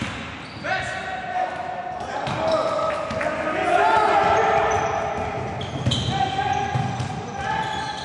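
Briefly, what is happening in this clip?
Basketball being dribbled on a hardwood court, with repeated ball bounces and players' and coaches' shouts echoing in a large sports hall.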